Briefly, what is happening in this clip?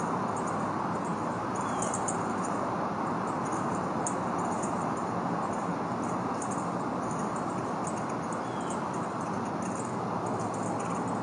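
Outdoor ambience from a nest-cam microphone: a steady hiss with high-pitched insect chirping pulsing irregularly throughout, and a few faint short rising chirps.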